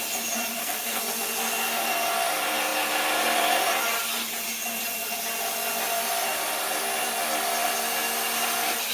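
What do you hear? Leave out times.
Motor-driven gyroscopic inertial thruster running with its weighted arms spinning.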